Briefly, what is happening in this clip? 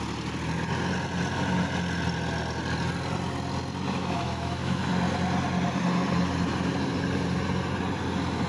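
Sonalika DI-50 RX tractor's diesel engine running steadily under load as it drives a rotavator through flooded paddy-field mud.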